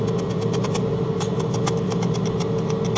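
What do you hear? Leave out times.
TIG welding arc on thin heat-resistant stainless steel, buzzing steadily with frequent sharp crackling clicks as the seam is laid down in dots.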